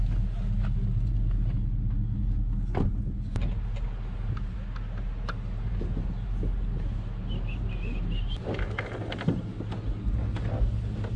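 Car engine idling in a steady low hum, with scattered knocks and clunks as a plastic kayak is handled up onto the car's roof rack.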